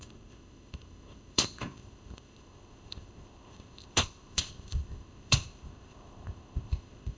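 Sharp metallic clicks from an 8 mm socket and extension, turned by hand to thread the main jet holder into the aluminium body of a Honda CR250R carburetor. Four loud clicks fall between about one and a half and five and a half seconds in, with fainter ticks between them.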